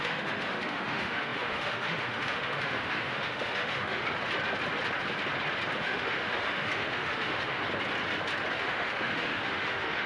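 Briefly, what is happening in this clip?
Heavy hail pelting a paved street: a dense, steady clatter of hailstones.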